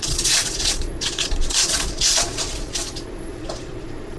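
Foil trading-card pack wrapper crinkling as it is opened, a string of short rustles over the first two and a half seconds, then fainter rustling as the cards are handled.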